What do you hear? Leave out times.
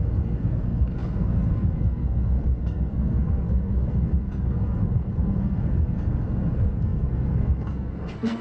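Steady low rumble of road and engine noise inside a moving car's cabin at driving speed.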